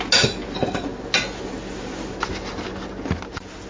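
A metal fork clinking against a ceramic plate. There are two sharp clinks within the first second and a half, then a few fainter taps.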